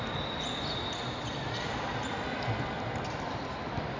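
Basketball dribbled on a hardwood gym floor during a game, with a few thumps of the ball over the steady background noise of the hall.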